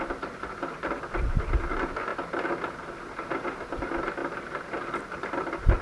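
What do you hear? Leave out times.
Steady patter of rain over a low steady hum.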